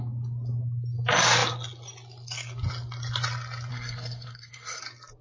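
A small plastic hardware bag is torn open sharply about a second in, then crinkles while the small steel bolts inside click and rattle. A low steady hum runs underneath.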